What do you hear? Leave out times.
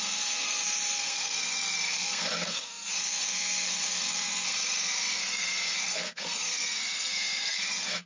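Handheld electric drill turning a long drill bit to bore the ramrod hole in a wooden longrifle stock. The motor whines steadily.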